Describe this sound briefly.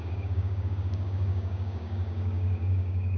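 Steady low rumble with a couple of faint clicks.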